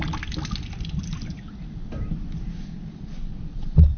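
Water dripping and trickling from a soaked roll of fiberglass exhaust wrap as gloved hands squeeze it out over a bucket. One sharp low thump about four seconds in.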